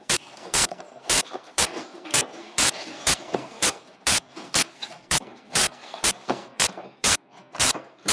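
Loud, sharp clicks repeating evenly about twice a second, with a faint hiss between them.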